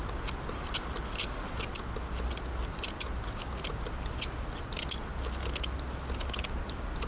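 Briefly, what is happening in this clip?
Scandi-ground PLSK1 bushcraft knife cutting and shaving a small piece of wood.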